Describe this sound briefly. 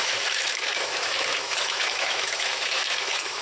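Small clams clacking and knocking against one another as a hand stirs and rubs them in a sink full of water, washing the grit off their shells, with the water sloshing. Many quick, irregular clicks.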